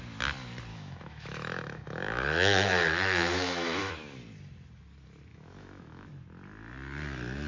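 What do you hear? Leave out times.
A motocross bike engine revs hard around a dirt track, its pitch climbing and dropping again and again as the rider goes through the gears and rolls off the throttle.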